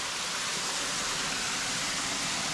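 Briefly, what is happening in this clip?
Storm water rushing steadily out of a drainage outfall pipe: runoff collected by the channel drain and gutter being discharged.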